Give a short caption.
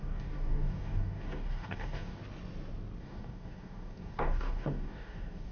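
Soft rubbing of hands rolling a log of taro rice-cake dough on a wooden board.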